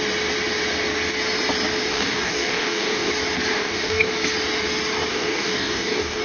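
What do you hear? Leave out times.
Small shop vac running steadily, its hose sucking dirt and debris from around a car's fuel pump access opening. It gives a constant motor whine over the rush of air.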